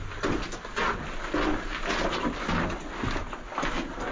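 Footsteps on the rocky, gravel-strewn floor of a mine tunnel, a steady walking pace of roughly three steps every two seconds.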